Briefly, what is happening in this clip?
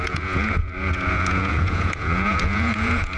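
Dirt bike engine heard from on board, its pitch rising and falling over and over as the rider works the throttle through the gears, with scattered sharp knocks from the rough track.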